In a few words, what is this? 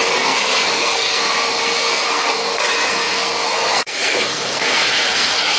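vacuum cleaner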